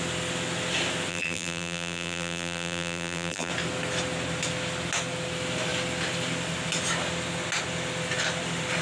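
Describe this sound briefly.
Metal spoon stirring and scraping thick tomato masala in a steel kadai, with irregular sharp clicks and taps of the spoon against the pan, over a faint steady hum.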